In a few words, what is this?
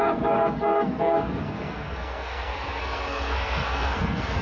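train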